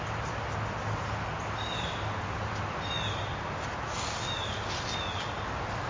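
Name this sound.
bird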